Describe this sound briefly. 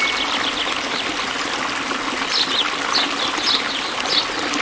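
Steady rushing noise like running water.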